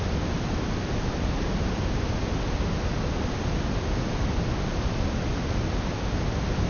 Sound effects > Other
Relatively quiet room atmosphere. The Zoom H2essential recorder was used to record this sound.